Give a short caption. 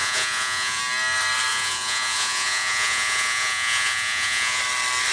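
Remington Wetech PF7580 foil electric shaver, stubble guard fitted, running continuously with a steady buzzing hum as it is worked over beard stubble on the face and jaw.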